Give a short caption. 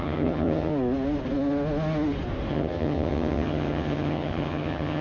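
A KTM SX 250 two-stroke motocross bike's engine, heard close up from the bike itself as it is ridden hard. Its pitch climbs again and again as the throttle is opened and drops back between, over steady wind and riding noise.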